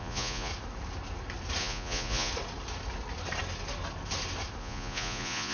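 Outdoor background noise: a steady low rumble under an even hiss, with a few faint scattered ticks. The low rumble drops away near the end.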